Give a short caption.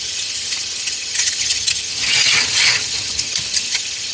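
A toaster oven runs with a steady hum.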